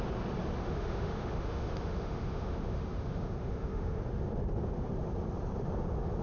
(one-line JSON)
{"date": "2007-01-03 15:18:00", "description": "Waves breaking on the beach in Porto, Portugal, 03/01/2007", "latitude": "41.17", "longitude": "-8.69", "altitude": "3", "timezone": "Europe/Lisbon"}